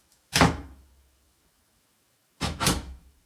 Bathroom Door open close-003
Hotel Room bathroom door open/close
Bathroom, Close, Door, Hotel, Open